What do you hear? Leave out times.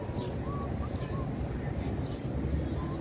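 A person whistling a slow, wandering tune: single pure notes that hold and glide up and down, over a steady low background rumble.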